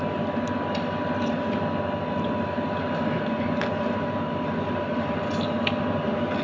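Steady electrical hum of a household appliance with a faint high whine, under a few soft clicks and smacks of people eating fried food by hand from a plastic container.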